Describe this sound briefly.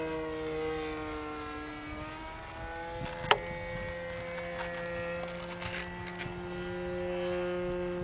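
Model airplane's propeller engine droning in flight overhead.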